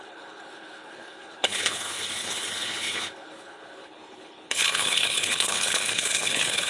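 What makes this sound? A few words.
arc welder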